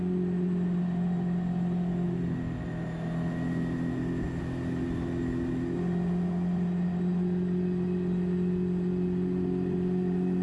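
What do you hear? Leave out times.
Jet boat's engine running steadily under way.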